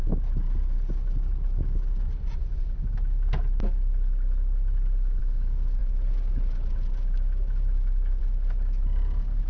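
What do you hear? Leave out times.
Mercedes 300GD G-wagen's five-cylinder diesel engine heard from inside the cab, a steady low rumble as it crawls slowly over rock.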